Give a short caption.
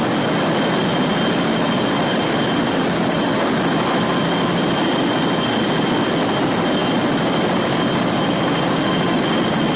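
Heavy-lift CH-53-type helicopter running on a ship's flight deck: a constant rush of turbine engine and rotor noise with a steady high whine throughout.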